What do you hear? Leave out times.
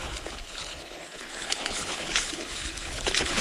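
Mountain bike descending a wet, muddy trail.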